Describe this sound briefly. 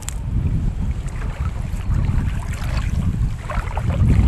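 Wind buffeting the microphone in a low rumble that swells and eases, over water sloshing and dripping around people wading waist-deep.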